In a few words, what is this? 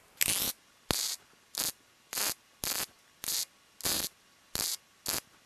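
MIG welder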